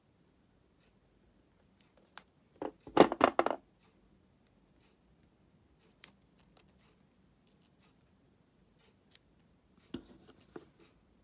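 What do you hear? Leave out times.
Small plastic key fob parts being handled by hand: scattered light clicks and taps.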